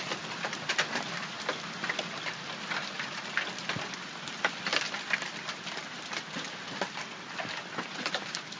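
Hail pelting down in a heavy hailstorm: a steady hiss of falling stones with many sharp, irregular clicks and knocks as hailstones strike the ground and hard surfaces.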